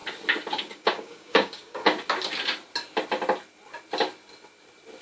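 Chopped onion, green chillies and mint being pushed off a plate into a plastic food-processor bowl: a run of irregular knocks and clatters as the plate taps against the bowl and the pieces drop in.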